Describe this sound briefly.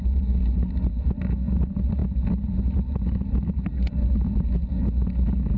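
Steady loud wind and riding rumble on an action camera's microphone as a mountain bike rolls over a rocky dirt trail. Faint clicks and rattles from the bike and gravel run through it.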